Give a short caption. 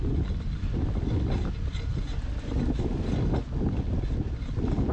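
Wind buffeting the microphone of a camera on a moving mountain bike, a steady low rumble, with faint scattered clicks from the bike's unhappy drivetrain, its chain creaking.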